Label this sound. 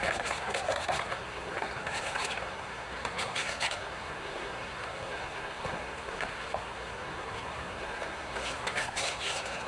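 creek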